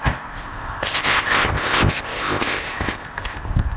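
Plastic packing wrap crinkling and rustling as a paint can is lifted out of its cardboard box, loudest between about one and three seconds in.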